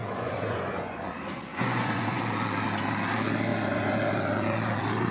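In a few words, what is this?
gas torch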